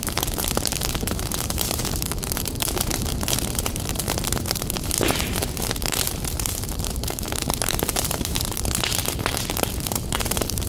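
Log fire crackling in a fireplace: irregular small pops and snaps, with one louder pop about five seconds in, over a steady low background.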